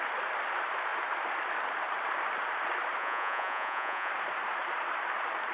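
Mountain stream rushing steadily, water spilling over a small cascade into the pool.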